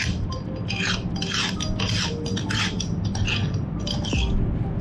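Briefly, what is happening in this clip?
Hand-cranked metal meat grinder being turned as it forces jelly through its cutting plate.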